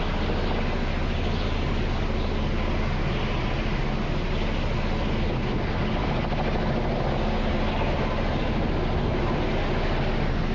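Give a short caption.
Kamov Ka-32 helicopter, with coaxial contra-rotating rotors and twin turboshaft engines, flying overhead.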